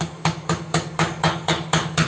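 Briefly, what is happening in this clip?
Rotti dough being patted flat by hand on a floured counter.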